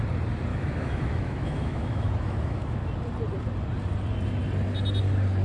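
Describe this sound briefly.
Road traffic running steadily.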